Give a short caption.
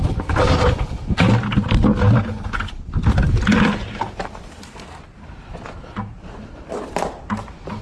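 A plastic bucket and its snap-on lid being handled.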